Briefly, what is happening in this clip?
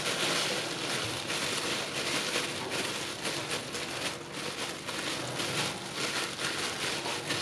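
Thin disposable plastic gloves crinkling and rustling as gloved hands press and wrap soft dough around a ball of filling.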